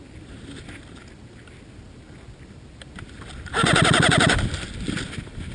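Electric airsoft AK-style rifle (AKS-74U 'Krinkov' replica) firing a short full-auto burst of about ten rapid shots, about four seconds in.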